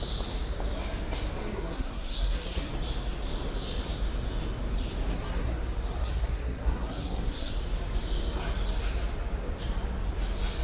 Qalandya checkpoint, project trans4m orchestra
מחוז ירושלים, מדינת ישראל